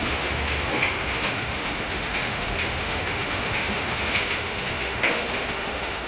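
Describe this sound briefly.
Steady rush of heavy rain and muddy floodwater flowing down a street, heard from inside a car, with a low rumble underneath and scattered sharp ticks of drops striking.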